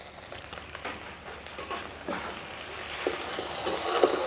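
Onion, tomato, garlic and ginger masala sizzling in oil in an iron kadai as a little water is added, with a slotted metal spatula clicking and scraping against the pan as it stirs. The sizzle grows louder about three and a half seconds in.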